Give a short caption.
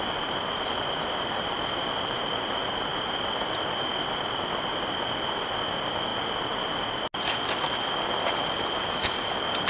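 Night insects, most likely crickets, trilling steadily in two continuous high-pitched tones, one of them pulsing.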